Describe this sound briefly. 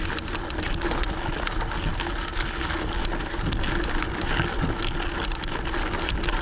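Rain pattering on the microphone in many light drop ticks, with wind noise over it and a steady low hum underneath.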